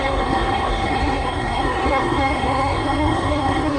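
Gasoline engine of a Ferris ProCut S three-wheel commercial riding mower running steadily.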